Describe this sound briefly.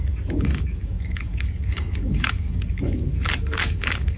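A plastic 3x3 Rubik's cube being turned by hand, its layers clicking in quick irregular runs with short pauses between.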